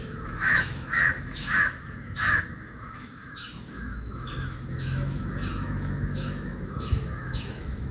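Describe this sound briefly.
Crows cawing.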